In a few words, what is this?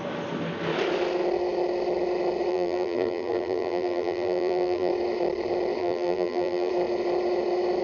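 belt sander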